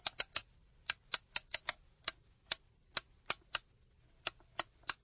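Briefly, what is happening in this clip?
Wind-up clock being wound.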